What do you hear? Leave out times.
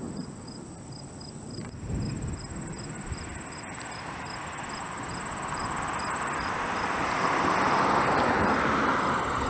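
Crickets chirping in a steady, even pulse over a continuous high insect buzz.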